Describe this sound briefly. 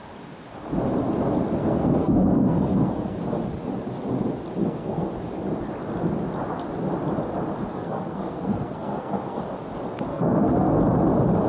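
Two peals of thunder: each starts with a sudden crack.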